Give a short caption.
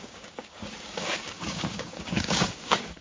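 Items being handled and rummaged through: irregular rustling with scattered light knocks and clicks.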